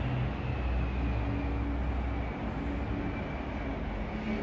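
Seoul Line 3 GEC chopper electric train running past the platform: a steady rumble with a faint high whine that slowly falls in pitch.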